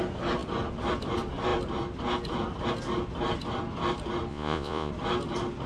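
Large antique hit-and-miss stationary engine with twin flywheels running, a steady clatter of about three beats a second.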